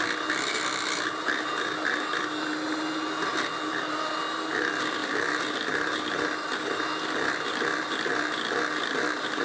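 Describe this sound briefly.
Electric mixer running steadily, its beaters going through cake batter of butter, sugar, eggs and essence before the flour goes in.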